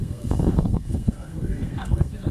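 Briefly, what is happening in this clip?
A large flock of domestic pigeons feeding close together on grain on a concrete floor.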